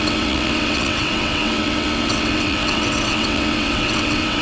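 Steady electrical hum with a few fixed tones over a constant hiss, and a couple of faint clicks.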